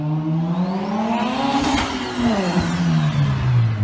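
A car engine revving hard as the car speeds past. Its pitch climbs as it approaches, peaks loudest about halfway through, then drops steeply as it moves away.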